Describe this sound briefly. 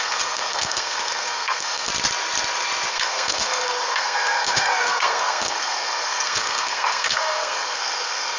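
Bare LS engine block being turned over on a steel engine stand.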